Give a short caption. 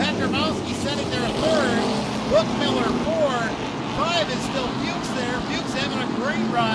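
A field of SST modified race cars running at racing speed, their engines in a dense drone with many overlapping rises and falls in pitch as cars pass and go through the turns.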